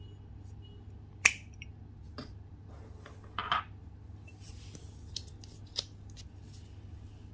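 Handling clicks from a perfume bottle's metal cap being pulled off: one sharp click about one and a half seconds in, a short cluster of clicks a couple of seconds later, and a couple of light taps near the end as the cap is put down on a tile floor.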